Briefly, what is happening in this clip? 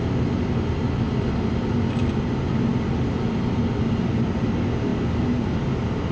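Steady mechanical hum and rush that does not change, with a few faint clicks.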